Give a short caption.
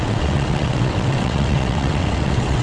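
Fire apparatus diesel engine running steadily, a continuous low rumble with no breaks.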